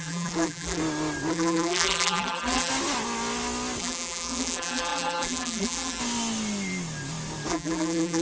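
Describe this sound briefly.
Sports prototype race car engine heard from inside the open cockpit, revving hard through the gears. Its pitch repeatedly climbs, drops sharply at gear changes and dips for corners.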